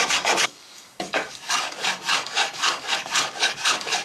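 Small hand plane shaving wood on a guitar body in quick, short strokes, about three a second. The strokes stop briefly under a second in, a sharp knock follows, and then the strokes resume.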